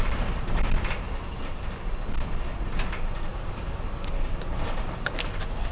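Mercedes-Benz Citaro C2 Euro 6 city bus's rear-mounted diesel engine idling while the bus stands still, a heavy low rumble that eases over the second half. There are a few short sharp clicks near the end.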